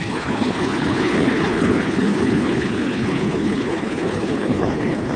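Ocean surf breaking and washing up a sandy beach: a steady rushing rumble.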